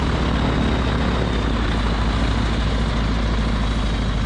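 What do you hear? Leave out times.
Rotax 912 iS 100 hp four-cylinder boxer engine of an ultralight trike being started.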